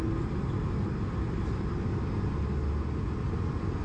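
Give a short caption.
Steady low rumble of cabin noise inside an Airbus A220 in flight, from airflow and its Pratt & Whitney PW1500G geared turbofan engines.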